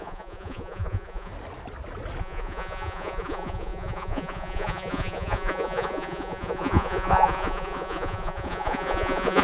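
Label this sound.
waves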